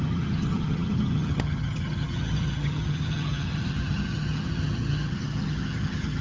Dubingiai, Lithuania, crossroads (quarantine days)
the crossroad of little Lithuanian historical town...life is going on.
Utenos apskritis, Lietuva, 23 May 2020, 16:05